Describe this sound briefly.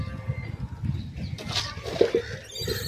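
Repeated high chirping calls over a low, constant rumble.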